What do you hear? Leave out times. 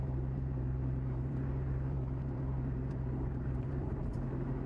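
Stock exhaust of an Audi A4 3.0 V6, picked up right above the driver's-side tailpipe while the car drives.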